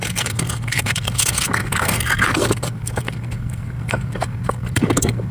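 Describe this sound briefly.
Small laser-cut wooden model parts and paper being handled on a table: scattered faint clicks, taps and rustles over a steady low hum.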